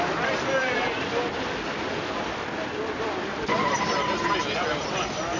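Street traffic with cars passing and indistinct voices of people nearby, with a brief steady tone about three and a half seconds in.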